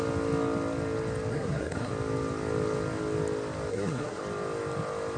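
VEM DS977 electric motor siren sounding a steady tone made of several pitches, with wind rumbling on the microphone.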